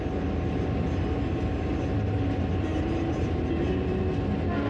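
EMD diesel locomotive running along the line, heard from inside the cab as a steady engine drone with the rumble of wheels on rail. Near the end the locomotive's horn starts to sound.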